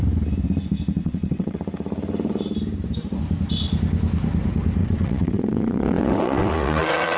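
Bajaj Pulsar motorcycle's single-cylinder engine running through an aftermarket TWPO exhaust: the revs drop to an idle with a distinct beat, then rise sharply about six and a half seconds in and hold high.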